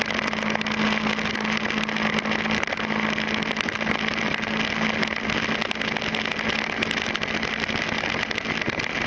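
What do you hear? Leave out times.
Motorcycle engine running at a steady cruising speed, its note holding even, over a constant rush of wind and road noise.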